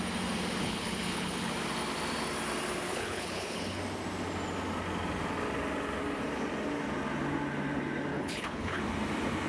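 Transport for Wales Class 769 bi-mode multiple unit running past along the platform, a steady engine and running-gear drone with a thin high whine that glides down and fades about three and a half seconds in. A single sharp click comes near the end.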